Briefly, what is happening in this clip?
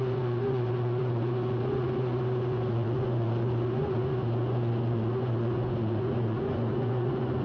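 An unlimited hydroplane's turbine engine running steadily under power, heard from onboard. It is a continuous drone with a strong low hum and a higher whine above it, and the level holds even throughout.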